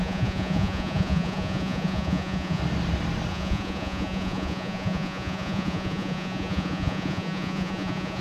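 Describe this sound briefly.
Federal Signal STH-10 siren coasting down after its test: the slowing rotor gives a low, steady drone, minutes into its very long wind-down.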